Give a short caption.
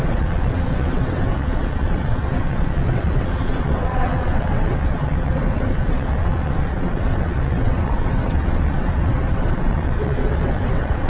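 A steady high-pitched whine under a low background rumble, with faint, indistinct voices now and then.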